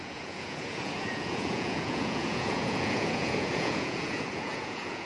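Sea surf breaking and washing over shoreline boulders: a steady rush of water that swells louder as a wave comes in about one and a half seconds in, then eases off near the end.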